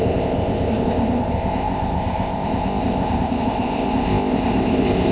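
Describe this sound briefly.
Race car's engine heard from inside the cabin at racing speed.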